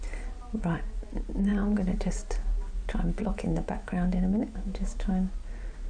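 A woman speaking, in phrases the recogniser did not catch, over a steady low hum.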